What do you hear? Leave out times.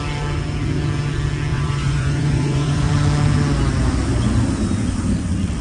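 Small electric RC helicopter's rotor with 3D-printed resin blades, running with a steady hum that shifts in pitch as it comes down low.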